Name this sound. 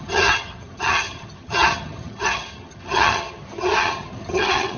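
milk pail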